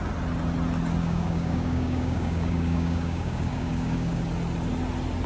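Steady low mechanical hum made of a few fixed low tones that hold without rising or falling, under an even background noise.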